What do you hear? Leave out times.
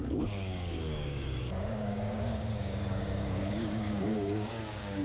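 KTM SX 125 single-cylinder two-stroke dirt bike engine revving up and down under throttle.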